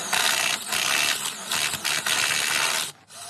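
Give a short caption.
A few light spritzes of a spray bottle.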